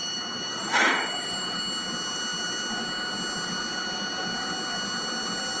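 Vibratory stress relief exciter motor running at about 2,800 rpm as it is slowly brought up in speed, a steady mechanical whir. A brief burst of noise sounds about half a second in.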